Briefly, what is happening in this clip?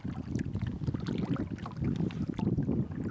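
Water lapping and splashing against a plastic kayak hull on a choppy pond, with wind rumbling on the microphone throughout.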